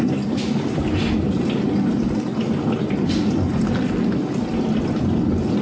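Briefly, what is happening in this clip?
Ariston dishwasher running its test programme: a steady sound of water rushing and splashing inside the tub, with scattered faint drips.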